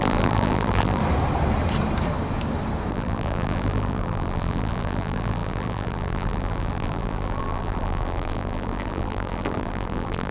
Soundwalk along ul. Szpitalna, Kraków, 13.15 - 13.25
Kraków, Poland